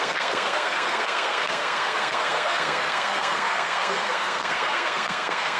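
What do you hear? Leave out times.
A small creek flowing over a gravel bed, a steady rushing of water.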